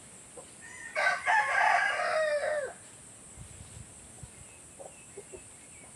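A rooster crowing once, a call of nearly two seconds that starts about a second in and drops in pitch at the end.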